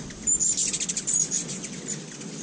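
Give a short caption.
Ruby-throated hummingbirds whirring and chipping at busy feeders: many short, high chip calls.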